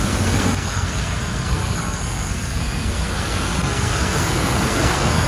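Handheld butane torch burning steadily, a continuous rushing hiss, its flame playing on a melted HDPE plastic patch on the kayak hull. A low rumble under it eases off about a second in.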